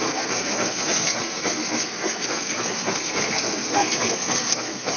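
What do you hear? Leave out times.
Dobby rapier loom running at speed while weaving cotton grey cloth: a fast, even mechanical clatter of repeated strokes.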